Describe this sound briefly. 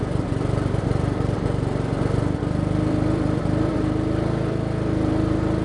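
Briggs & Stratton 3.5 hp Classic single-cylinder engine on a push mower, just caught from a pull start.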